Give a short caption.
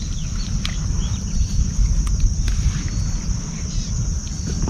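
Steady high-pitched insect chirring from the grass, over a low rumble of wind on the microphone.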